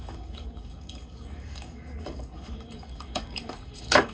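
Close-miked eating sounds of chole bhature: chewing and small clicking mouth and hand noises as bhatura is torn and dipped into chickpea curry, with one much louder sharp sound about four seconds in.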